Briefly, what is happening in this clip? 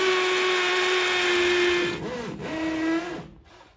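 Power drill boring into a brick wall in two long runs.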